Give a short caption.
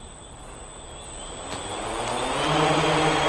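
Quadcopter's electric motors and propellers spinning up for takeoff.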